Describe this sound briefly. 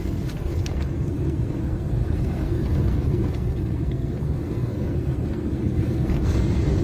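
Car driving on a rough dirt road, heard from inside the cabin: a steady low rumble of engine and tyres, with a few brief knocks from bumps.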